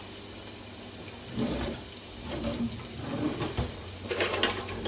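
Onions sizzling gently in oil in a pan, with irregular knocks and clatter of handling starting about one and a half seconds in.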